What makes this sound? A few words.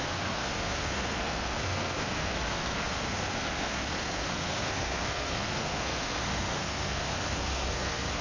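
waterfall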